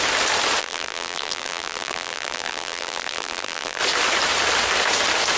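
Shower running: a steady spray of water with scattered drop ticks, cut off suddenly near the end.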